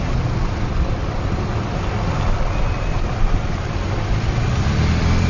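Police motorcycle engine running at low speed amid steady street traffic noise, with a steady low drone coming in near the end.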